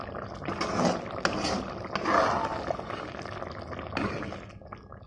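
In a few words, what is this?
simmering curry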